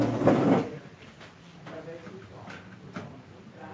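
A short, loud rustling clatter lasting under a second near the start, then faint knocks and a faint voice.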